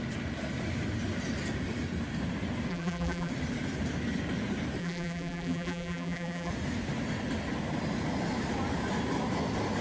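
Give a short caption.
Norfolk Southern freight cars rolling past at speed, close by: a steady rumble with the clatter of steel wheels over the rails.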